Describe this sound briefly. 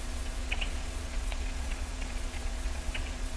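Typing on a computer keyboard: an irregular run of light key clicks over a steady low hum.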